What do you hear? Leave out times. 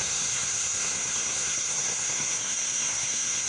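Vertical band sawmill (aara machine) running steadily while ripping a log lengthwise along its table. It gives a constant, engine-like mechanical drone with a steady high whine over it.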